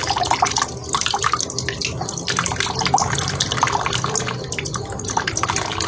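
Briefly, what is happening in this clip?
Water poured from a plastic basin through a fine mesh strainer, splashing and trickling into a tub of water.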